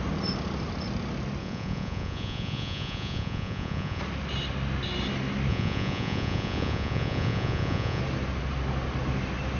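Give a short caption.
Street traffic.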